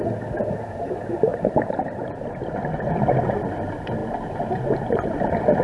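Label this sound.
scuba bubbles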